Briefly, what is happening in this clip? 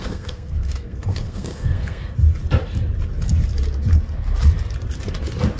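Clear plastic binder sleeves crinkling and rustling as pages are turned and paper envelopes are slid in and out of the pockets.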